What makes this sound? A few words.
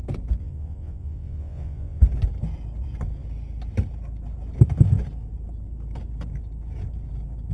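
rollator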